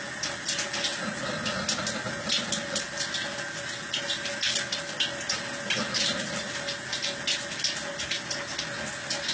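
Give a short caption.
Water running steadily from a Kangen water ionizer's spout, with a cat lapping at the stream in many small irregular clicks and splashes.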